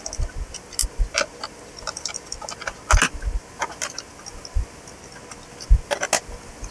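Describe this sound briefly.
Scattered clicks and knocks of a screwdriver and hands working on the plastic base of a landline telephone while its screws are undone.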